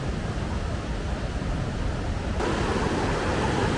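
Mountain stream rushing over rocky rapids in a steady roar of water, which grows louder about two-thirds of the way through.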